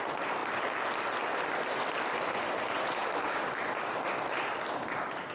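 Congregation applauding: a steady clapping that dies away near the end.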